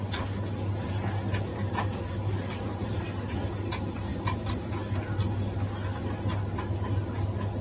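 Cloth duster wiping a whiteboard clean: a faint rubbing with scattered light clicks, over a steady low hum.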